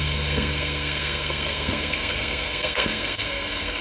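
Samosas deep-frying in hot oil with a steady sizzle, turned with a slotted metal spoon that gives one sharp clink against the pan about two and a half seconds in. A low hum fades out about halfway.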